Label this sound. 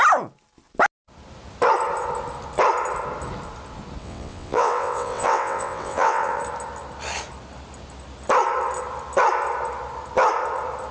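dog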